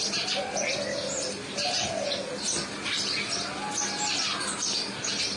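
House sparrows chirping: many short, sharp chirps in quick runs throughout, with a few lower, drawn-out sliding calls underneath.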